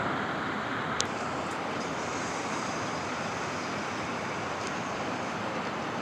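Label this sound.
traffic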